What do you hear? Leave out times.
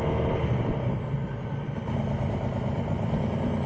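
The Detroit Diesel Series 60 engine of a 2001 MCI D4000 coach heard from inside the bus, running on the road and changing note as it goes.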